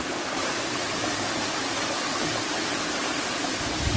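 Steady rush of shallow stream water around a person wading through it, with a few low splashes about three and a half seconds in.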